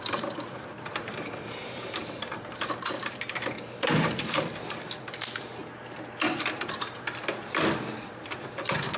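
Plastic-sheathed electrical cable being stripped of its outer jacket with a hand tool: scattered clicks, snaps and rustles of the tool and plastic sheathing, with about four sharper snaps in the second half.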